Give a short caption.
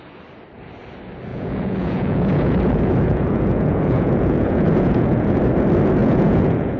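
Rocket engines at liftoff.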